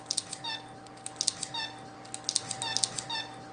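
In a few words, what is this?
monkey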